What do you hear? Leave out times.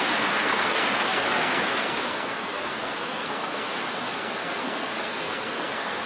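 Hot groundwater splashing down through a cooling tower and over terraced, mineral-crusted steps, where it cools before being used for irrigation.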